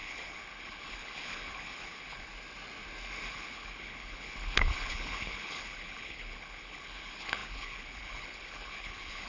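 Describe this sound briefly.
Class III–IV whitewater rushing and splashing around a kayak, growing louder as the boat runs the rapid.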